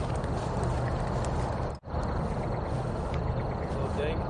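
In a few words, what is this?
fishing rod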